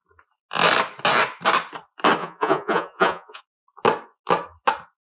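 A filled rubber balloon squeezed and rubbed between hands: a run of short squelching squeezes, about two or three a second, the first the longest and loudest.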